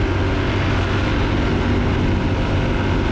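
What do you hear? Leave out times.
Honda Super Cub C125's air-cooled single-cylinder engine running under way, over wind and road noise.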